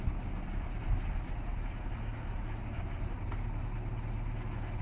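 Small narrow-gauge sugar-railway diesel locomotive running at low speed, its engine a steady low hum.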